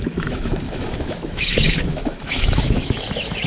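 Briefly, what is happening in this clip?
Water splashing.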